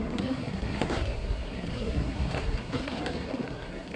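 Mountain bike riding fast down a rough dirt trail: steady tyre rumble and drivetrain rattle, with a few sharp knocks from the bike over bumps.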